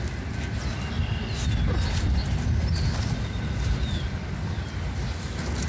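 Soft rustling and patting of garden soil being spread and pressed down by hand around a rose bush, busiest in the middle. A few faint bird chirps.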